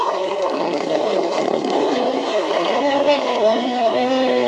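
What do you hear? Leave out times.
Dirt bike engine being ridden hard.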